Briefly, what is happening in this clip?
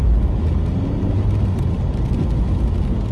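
Car driving on a wet road, heard from inside the cabin: a steady low rumble of engine and tyres.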